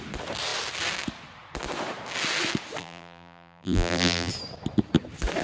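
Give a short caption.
Fireworks display: aerial shells bursting in rapid, uneven volleys of sharp bangs with crackling between them.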